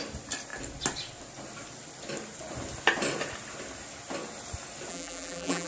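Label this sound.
skimmer and wok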